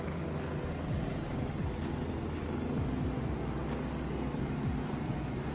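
Steady low mechanical rumble, its low end fluctuating.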